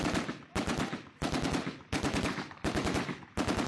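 Automatic fire from AK-pattern assault rifles, loosed in short bursts of a few rounds each. Six bursts come in quick succession, about one every 0.7 seconds.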